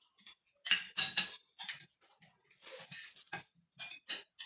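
Cutlery clinking and scraping on dinner plates: a string of short, sharp taps and clicks, with a softer scrape a little past the middle.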